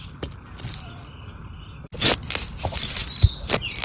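Long knife blade chopping into soil around a young bamboo shoot to dig it out: about six sharp strikes in the second half, after a quieter first two seconds.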